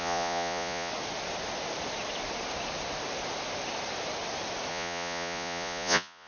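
A steady hiss of outdoor background noise while an archer holds at full draw. About five and a half seconds in comes a single sharp crack as the bow is shot and the arrow released.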